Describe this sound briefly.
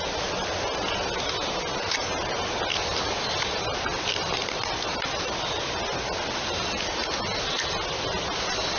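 Carving knife paring a wooden spoon by hand: short, crisp irregular clicks as the blade bites into the wood and shavings come away, over a faint steady hiss.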